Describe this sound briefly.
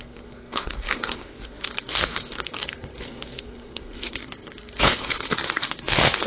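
Foil wrapper of a 2020 Optic baseball card pack being torn open and crinkled by hand.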